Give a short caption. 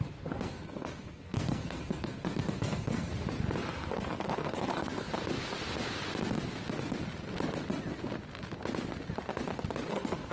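Fireworks display.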